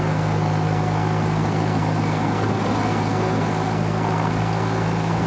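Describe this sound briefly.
Miniature railway locomotive's engine running steadily on the move.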